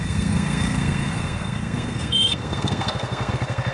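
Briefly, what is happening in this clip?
Motorcycle engine running as the bike rolls up.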